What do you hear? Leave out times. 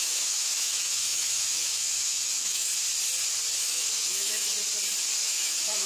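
A steady, high-pitched hiss that never lets up, with a faint low hum under it and faint voices in the background.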